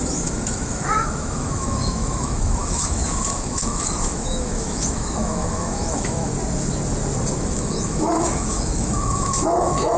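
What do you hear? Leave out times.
A dog barking.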